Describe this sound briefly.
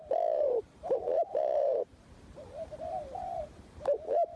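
Decoy spotted dove cooing, phrase after phrase of low coos with quick stuttering notes, the call trappers use to draw wild doves in.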